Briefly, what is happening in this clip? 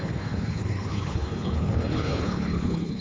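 Honda Activa scooter ridden slowly through street traffic: wind rumble on the camera microphone over the scooter's engine and a passing motorcycle.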